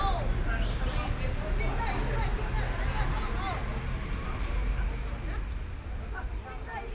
Yangpu Park, Shanghai - Markets
Bazaar at the park entrance plaza, Cries sell vegetables, Traffic Sound, Binaural recording, Zoom H6+ Soundman OKM II
26 November, ~11:00